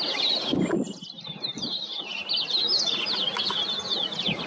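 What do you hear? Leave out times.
Small songbirds chirping and calling over one another, with short notes sweeping down from high pitch and quick dry trills.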